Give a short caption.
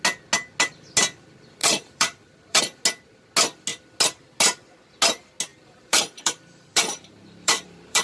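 Hammer striking a welded steel swing arm on a wooden block.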